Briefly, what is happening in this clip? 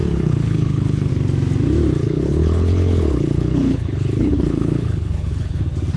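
Motorcycle engine revving up and down over and over.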